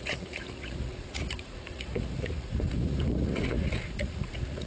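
Water sloshing and lapping around a landing net beside a boat, with light scattered clicks of pliers and lure hooks as a muskie is being unhooked. The sloshing swells for a moment in the middle.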